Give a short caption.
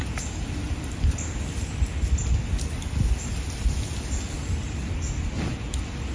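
Wind buffeting the microphone outdoors: an uneven low rumble with gusty bumps, and a few faint clicks.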